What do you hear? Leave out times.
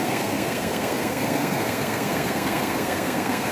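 Mountain stream cascading over boulders: a steady, unbroken rush of water.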